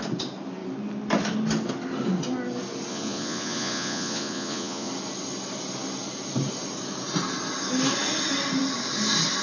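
Dental equipment at the patient's mouth hissing steadily, starting about two and a half seconds in and growing a little louder near the end, with a few light clicks before it.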